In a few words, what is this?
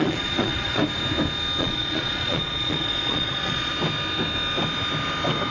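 steam locomotive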